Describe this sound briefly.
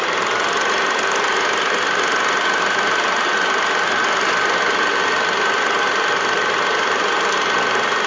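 A steady, rapid mechanical clatter with a faint whine and a low hum.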